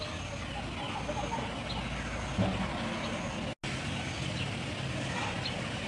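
Outdoor background ambience: a steady low hum and hiss with faint high chirps repeating about once a second. A soft knock comes about two and a half seconds in.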